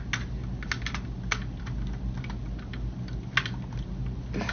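Light plastic clicks and taps of LEGO pieces being handled and pressed together, a handful of sharp ones spaced irregularly.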